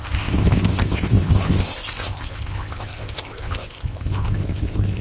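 Wind buffeting the microphone in an open canoe, with water lapping and splashing under wooden paddle strokes. The wind gets stronger about four seconds in.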